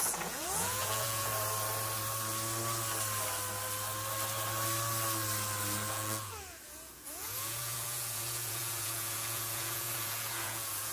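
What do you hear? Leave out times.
Hand-held electric orbital sander spinning up and sanding a steel car door panel, with a steady motor whine and the hiss of the pad on the surface.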